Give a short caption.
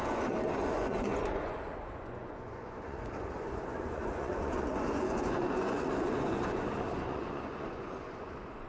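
Heritage tram running with wind rumbling on the microphone, the sound swelling and falling several times.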